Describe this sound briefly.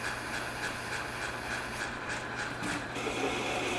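Metal lathe running with a steady motor hum.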